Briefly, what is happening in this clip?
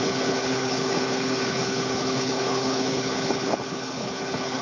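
Motorboat engine running steadily at speed with a constant drone, over the rush of water from the wake and wind on the microphone.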